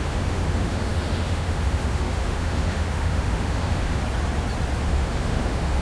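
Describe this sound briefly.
Outdoor lakeside ambience: a steady low rumble on the microphone, with faint short bird chirps scattered throughout.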